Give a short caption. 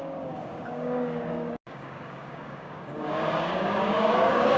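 Ferrari engines accelerating past in three short clips joined by abrupt cuts. First a blue Ferrari Portofino's V8 pulls away.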